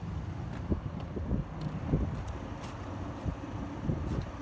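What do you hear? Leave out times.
A car engine running steadily at idle, with scattered footsteps and clicks on wet, gritty pavement.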